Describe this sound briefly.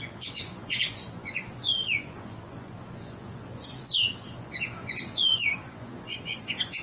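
Common linnet singing.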